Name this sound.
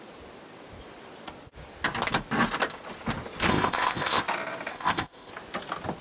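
keys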